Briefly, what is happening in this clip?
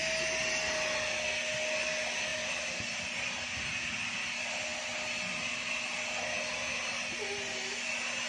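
Stick vacuum cleaner switched off, its motor whine falling away.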